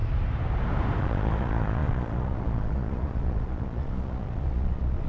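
Road traffic and vehicle engine noise heard while riding along a street: a steady low rumble under a noisy hiss, swelling about a half to one and a half seconds in.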